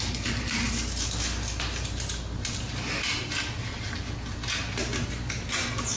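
A knife blade working into the flesh of a large bluefin tuna behind its head, heard as faint irregular clicks and scrapes over a low steady hum.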